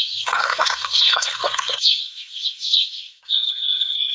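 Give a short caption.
Birds chirping over and over, mostly the same short call that falls in pitch, with a few sharp rising whistles that are the loudest moments. Several brief noisy rushes come and go between the calls.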